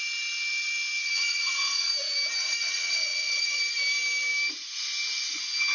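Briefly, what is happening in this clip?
Makita hand-held router running with a steady high whine as its bit mills a groove along a wooden rifle stock.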